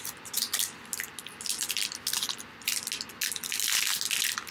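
Trading-card pack wrapper crinkling and crackling as it is handled and opened. The irregular crackles grow denser and louder near the end.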